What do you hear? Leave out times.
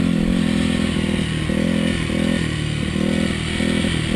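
Yamaha YZ426F four-stroke single-cylinder dirt bike engine ridden hard. The revs climb and drop again and again as it is shifted and throttled along the track.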